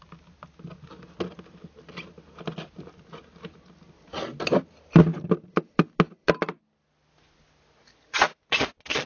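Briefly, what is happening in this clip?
Objects being handled and set down on a hard tabletop: quick runs of sharp knocks, taps and scrapes with rustling between them.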